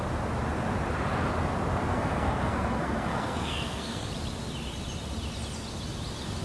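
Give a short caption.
Outdoor ambience.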